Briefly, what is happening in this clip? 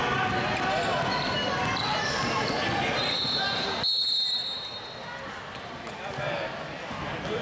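Basketball bouncing on a hardwood gym floor during a youth game, among indistinct voices of players and spectators echoing in a large hall.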